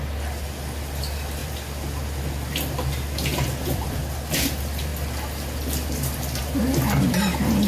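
Water dripping in a few scattered, irregular drops over a steady low hum.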